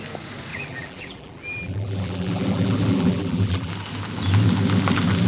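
A car engine running with a steady low hum, coming in about one and a half seconds in and growing louder a little after the middle as the car pulls up close. A couple of faint bird chirps before it.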